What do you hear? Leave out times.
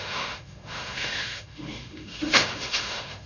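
Yellow cardboard box of Argo cornstarch being pulled open by hand: rustling and scraping of cardboard and paper.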